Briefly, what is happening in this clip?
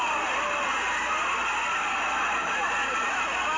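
Basketball gym crowd: many voices shouting and cheering at once, with no single voice standing out.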